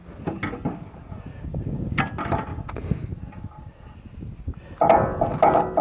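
Blue plastic maple-sap tubing being handled and fitted: scattered clicks and knocks, then a quick run of louder knocks and rattles near the end.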